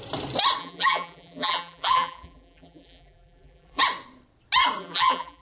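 Puppy barking in short, high-pitched barks: four in quick succession, a pause of about a second and a half, then three more.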